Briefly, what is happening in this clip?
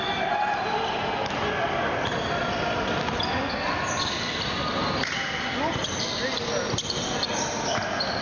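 Basketball bouncing on a hardwood gym floor with indistinct voices echoing through a large hall.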